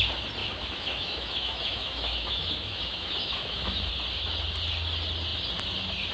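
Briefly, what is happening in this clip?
A flock of Kienyeji chickens calling together: a dense, steady, high-pitched chorus of many overlapping calls, with a low rumble underneath.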